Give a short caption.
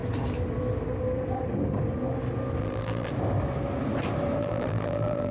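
Meitetsu 1030 series electric train running, heard from inside the car: a steady rumble with a motor whine rising slowly in pitch as the train gathers speed, and a few sharp clicks.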